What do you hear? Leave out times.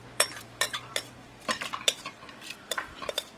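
A metal spoon clinking and scraping against a bowl, about a dozen sharp, separate clinks, as uncooked rice is scooped from it into a pot of water.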